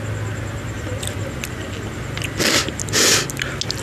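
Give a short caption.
Mouth sounds of a person eating mutton biryani by hand.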